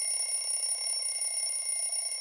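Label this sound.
tone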